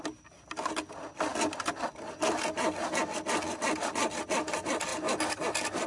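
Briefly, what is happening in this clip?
Hand saw cutting through a bamboo pole: quick back-and-forth strokes of the toothed blade rasping through the wood, kept up steadily with a few brief pauses.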